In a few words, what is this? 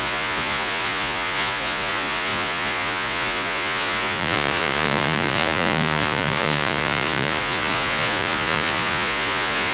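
rain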